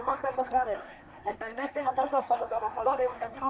Manifestació Sanitat
Movement against the economic cuts in the health service, afecting what is understood as a service and not as an elit privilege.
Barcelona, Spain, April 2011